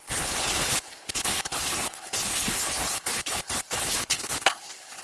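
Aerosol can of spray adhesive hissing in a string of squirts, some about a second long and others brief, with short gaps between them; the spraying stops a little before the end.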